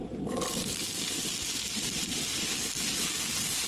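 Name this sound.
frying potatoes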